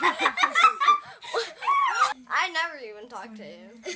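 A young girl laughing in quick snickering bursts that die down about halfway through into a long, drawn-out vocal sound with a slowly falling pitch.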